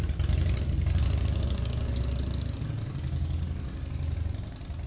vianden, grand rue, motorbikes
A group of motorbikes driving up the small, narrow cobblestone pavement road that is crowded by tourists at this saturday afternoon. The microphones nearly clipping on the deep motor resonance.
Vianden, Hauptstraße, Motorräder
Eine Gruppe von Motorrädern fährt die schmale enge Kopfsteinpflasterstraße hinauf, die an diesem Samstag Nachmittag voller Touristen ist. Die Mikrophone übersteuern fast durch die tiefe Motorenresonanz.
Vianden, grand rue, motocyclettes
Un groupe de motards remonte la petite rue pavée et étroite remplie de touristes un samedi après-midi. Les microphones sont presque assourdis par le bruit profond des moteurs.
Project - Klangraum Our - topographic field recordings, sound objects and social ambiences
Vianden, Luxembourg